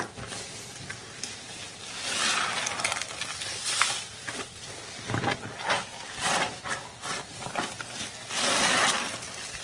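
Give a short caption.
Gloved hands squeezing and pressing sponges in a bucket of wet, foamy paste: irregular wet squishing, with several longer, louder squelches.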